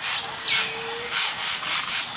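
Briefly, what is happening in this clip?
Outdoor nature ambience of birds chirping and tweeting over steady insect calls.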